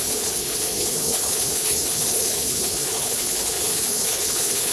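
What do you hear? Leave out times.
Gravity-feed spray gun hissing as it sprays a white-light-grey ground coat onto a van door, over a steady hum.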